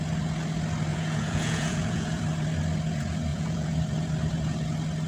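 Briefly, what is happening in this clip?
Steady mechanical hum with a constant low tone.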